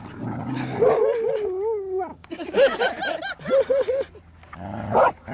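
Dogs vocalizing while they wrestle in play: a long wavering call lasting over a second, then a run of short rising-and-falling calls, and a short loud one about four and a half seconds in.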